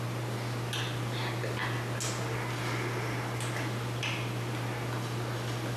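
Steady low electrical hum, with soft clicks and taps at irregular intervals from the hands and mouths of people signing.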